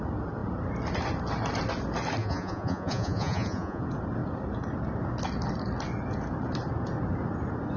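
A First Gear model garbage truck rolling across a terrazzo floor as it is pushed by hand, its wheels and parts clattering in two runs of rapid clicks over a steady hiss.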